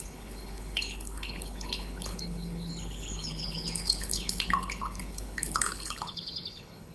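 Lemon juice poured into a small drinking glass, splashing and dripping, with birds chirping faintly in the background.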